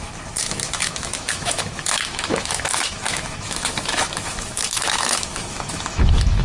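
Plastic trading-card booster-pack wrapper crinkling and tearing as it is opened, in sharp, irregular crackles. A low rumble sets in near the end.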